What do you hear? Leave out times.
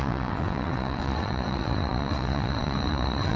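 Portland Streetcar 002, a Škoda 10T low-floor streetcar, approaching on its rails with a steady low rumble.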